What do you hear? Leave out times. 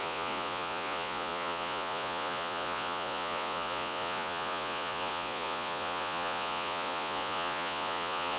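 Heavy rain falling steadily on trees, grass and the surface of a pond, an even hiss with no let-up.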